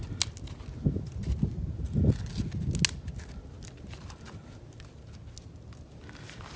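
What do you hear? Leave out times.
Footsteps on dry ground and twigs being handled, with scattered clicks and crunches. The steps are louder.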